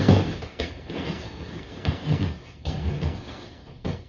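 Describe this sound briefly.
Quad roller skates rolling and clattering on a concrete floor, with many irregular knocks as the skates strike, push off and turn.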